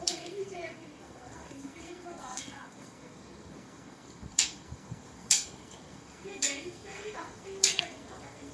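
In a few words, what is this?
clinks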